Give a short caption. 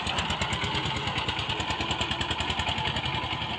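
Power tiller's single-cylinder diesel engine running steadily under load as the tiller works through a wet paddy field, with an even, rapid firing beat.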